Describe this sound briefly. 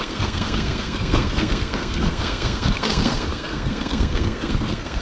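Wind buffeting the camera microphone.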